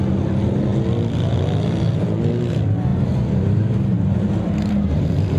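Several six-cylinder demolition derby cars' engines running and revving together, a tangle of pitches rising and falling as the drivers accelerate and back off. A couple of faint knocks come through, about halfway and near the end.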